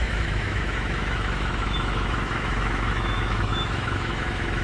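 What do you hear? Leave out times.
Forklift engine running steadily as the forklift drives slowly up the tilted bed of a flatbed tow truck.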